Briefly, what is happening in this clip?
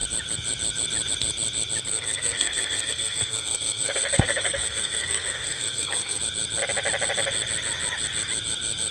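Bullfrogs calling in a rice field.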